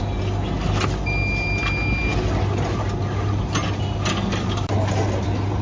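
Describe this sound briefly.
Automatic tea sachet packing machine running: a steady motor hum under repeated clicks and knocks of its moving parts and short hisses of air.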